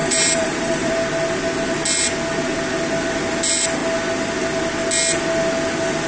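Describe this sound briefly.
CO2 fractional laser unit beeping as it fires, one short high beep per laser shot.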